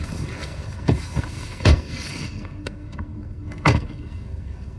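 Four sharp knocks over a steady low rumble, the loudest a little under two seconds in and another near four seconds.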